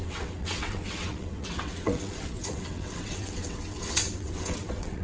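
Wooden spoon scraping through thick chocolate chip cookie dough in a stainless steel mixing bowl as the chips are folded in by hand: repeated soft scrapes, with a sharper knock of spoon on bowl about two seconds in.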